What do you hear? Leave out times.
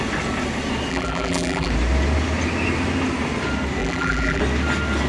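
Diesel engines of heavy earthmoving machines running under load, the engine note dropping and picking up again a few times.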